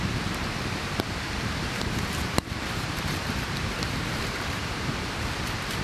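Wood campfire burning: a steady hiss of flames with a few sharp crackles and pops, the strongest about two seconds in.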